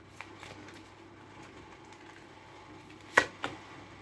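Oracle cards being handled and shuffled in the hands: quiet rustling and faint ticks, with a sharp click a little over three seconds in and a smaller one just after as a card is pulled from the deck.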